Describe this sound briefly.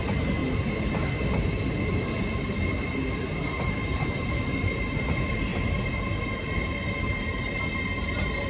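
LNER Azuma (Class 800-series) trains running past on the station lines: a steady rumble of wheels on rails with a steady high whine over it.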